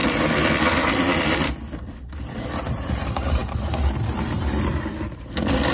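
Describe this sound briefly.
Model locomotive chassis, a Bachmann Gen 1 Norfolk & Western J class 4-8-4 with its shell off, running along the track: its small electric motor and gear train make a steady mechanical whirr.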